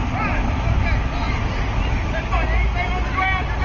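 Distant voices of players and spectators shouting and calling out across a ball field, with higher yells in the second half. Wind rumbles on the microphone underneath.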